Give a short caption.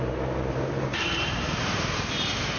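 Street traffic with car horns honking several times over a steady din of engines and voices.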